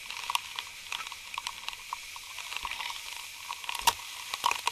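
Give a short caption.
Fire hose spraying a jet of water onto a burning wooden plank wall: a loud, steady rushing hiss that swells and fades. Sharp knocks of an axe striking the boards come at irregular moments.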